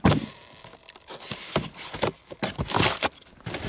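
Clear plastic film over a box being torn open by hand, crinkling and ripping in a run of irregular bursts, after a short thump just after the start.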